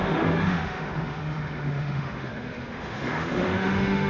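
Polaris TX340 snowmobile's two-stroke engine running under throttle. Its pitch drops about a second in, holds, then rises again about three seconds in as it speeds up.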